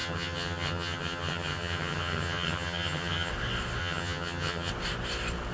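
Wet scrubber sponge rubbing over the seam line of a wet soft-fired porcelain greenware doll head in repeated light strokes.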